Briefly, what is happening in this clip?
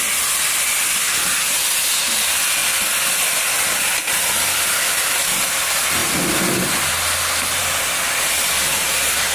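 Bone-in beef chunks with onion, peppers and garlic sizzling in hot oil in a pressure-cooker pot, sautéed, while a wooden spoon stirs and scrapes through them with small clicks.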